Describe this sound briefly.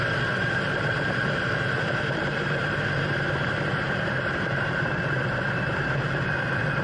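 Jeep Wrangler driving on pavement, heard from beside the front wheel.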